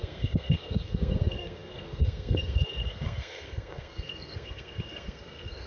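Horse's hooves thudding on the sand footing of the arena, a run of dull beats through the first three seconds and fewer after, with insects chirring steadily at a high pitch.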